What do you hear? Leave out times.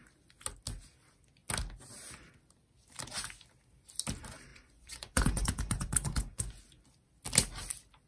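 Clear slime pressed flat, stretched and squeezed by hand, giving sticky clicks and small pops as it pulls off the palms and fingers.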